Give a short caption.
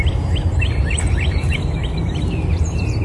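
Small songbirds chirping.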